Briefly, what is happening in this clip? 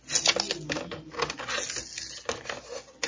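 Black tape being picked at and peeled off the plastic battery cover of a clock radio: faint tearing and crinkling with scattered small clicks.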